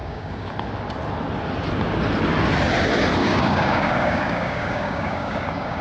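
A pickup truck drives past on the street: its engine and tyre noise swells to a peak about three seconds in, then fades away.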